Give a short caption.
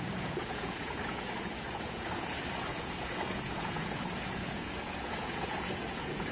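Steady background noise with a constant high-pitched hiss over a low hum, and no distinct events.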